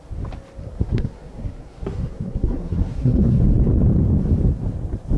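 Wind buffeting the microphone with a low rumble that swells loudest in the second half, with a few light knocks early on.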